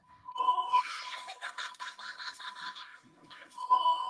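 Two short, loud, steady beeps, about half a second each, of the broadcast test tone that goes with TV colour bars, edited in as a comic cut; between them, young women talking excitedly and laughing.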